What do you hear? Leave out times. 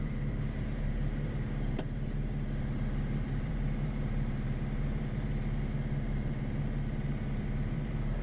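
Tractor engine and PTO-driven Kuhn Primor straw chopper-bedder running steadily, heard from inside the tractor cab.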